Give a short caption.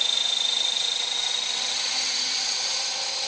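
Align T-Rex 500 electric RC helicopter running up on its 6S LiPo pack: a high electric motor whine with rotor blade whoosh.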